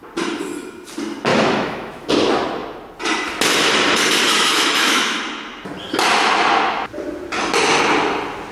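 Loaded Olympic barbell with bumper plates dropped onto a lifting platform, bouncing and clattering through a series of about eight bangs, each ringing out before the next, then settling shortly before the end.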